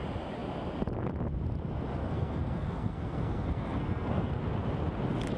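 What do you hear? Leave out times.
Wind buffeting the microphone with a heavy, steady low rumble, over the wash of ocean surf.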